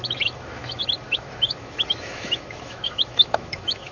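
Several week-old chicks peeping: a steady stream of short, high cheeps that slide downward in pitch, several a second, over a low steady hum.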